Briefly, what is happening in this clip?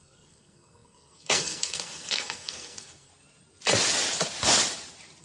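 Oil palm harvesting.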